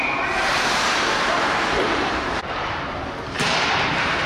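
A referee's whistle blows briefly at the start, stopping play, followed by the scraping and hiss of skates on ice and the echoing noise of an indoor hockey rink.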